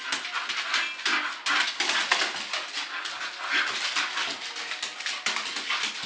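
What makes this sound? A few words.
dog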